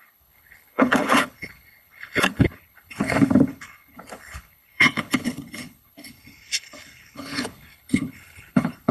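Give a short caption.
Irregular knocks and clinks as a brick and the wooden pendulum arm of a homemade angle-grinder brick-cutting jig are handled, moved and set down, with the grinder not running.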